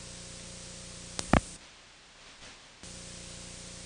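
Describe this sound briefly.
Steady tape hiss and low electrical hum from an old videotape transfer, with no game sound standing out.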